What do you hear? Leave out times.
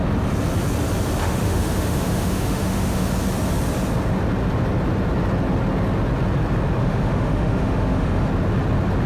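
Diesel engines of 442 class locomotives, ALCO V12s, running close by with a heavy, steady throb.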